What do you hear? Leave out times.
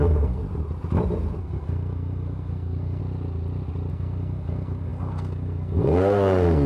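Yamaha MT-09's 847 cc inline-three with an SC-Project exhaust idling.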